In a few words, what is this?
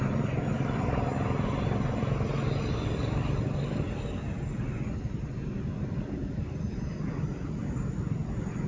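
rumble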